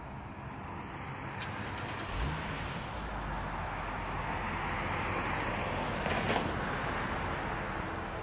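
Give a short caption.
Road traffic: several cars passing by, each swelling and fading.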